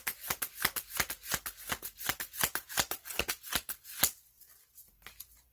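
A deck of tarot cards being shuffled by hand: a quick run of papery clicks, about six or seven a second, stopping about four seconds in.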